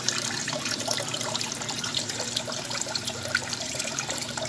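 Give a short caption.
Water trickling steadily into the turtle tank, with a faint low hum underneath.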